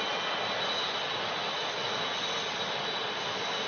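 Steady factory-floor machinery noise: an even hiss and rumble with a faint, steady high whine over it, unchanging throughout.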